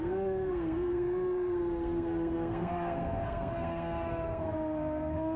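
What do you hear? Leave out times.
A 2009 Kawasaki ZX-6R's inline-four engine running at high revs under racing load, heard from onboard with wind noise.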